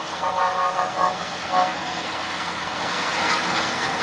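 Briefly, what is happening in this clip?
Heavy-haul trucks sounding their air horns in a horn show.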